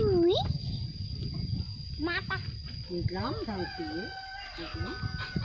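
Rooster crowing, ending on a long held note in the second half.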